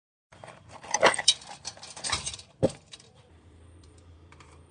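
Perforated metal tray and metal box being handled: a couple of seconds of metallic rattling and clinking, ending in a sharp knock about three seconds in, then only a faint low hum with a few small ticks.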